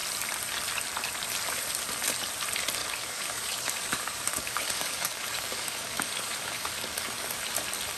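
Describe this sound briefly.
Unbreaded chicken wings deep-frying in hot oil.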